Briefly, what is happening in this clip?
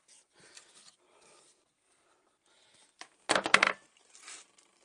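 Hand brace with a spiral auger bit boring through the wooden rake head.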